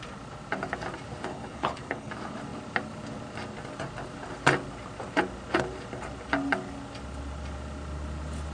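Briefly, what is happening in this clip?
Scattered light clicks and taps at irregular intervals.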